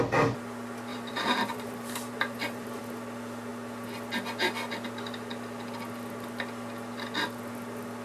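Narrow-bladed pull saw cutting into a mahogany bed-post turning at the seam below its cannonball ball, in short, irregular strokes as the kerf is worked around the circumference.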